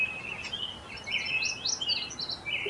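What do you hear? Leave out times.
Wild songbirds singing: a quick run of high chirps.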